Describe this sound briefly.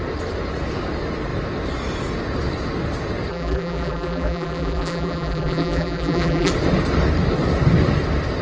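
Passenger train running at speed, heard from inside the coach: a steady rumble of wheels on rail.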